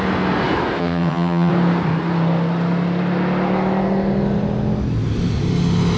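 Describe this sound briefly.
Audi Quattro rally car's five-cylinder engine driven hard, approaching and passing several times in succession. Its pitch climbs, drops with each gear change and climbs again.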